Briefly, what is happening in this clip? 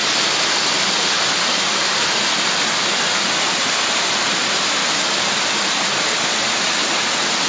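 Small woodland waterfall and creek rapids, water spilling over rock ledges in a steady, even rush.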